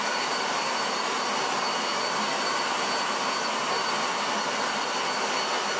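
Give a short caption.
Electric meat grinder switched on, its motor running with a steady high whine.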